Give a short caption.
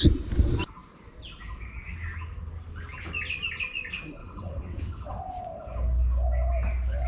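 Birds calling around a nest.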